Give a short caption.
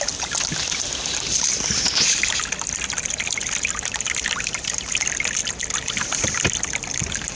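Water trickling and dripping close by, a run of small irregular splashes and drips.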